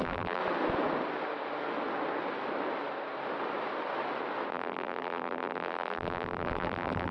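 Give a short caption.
Radio-controlled model Cessna 188 in flight heard from an onboard camera: the motor and propeller drone under a heavy rush of wind on the microphone.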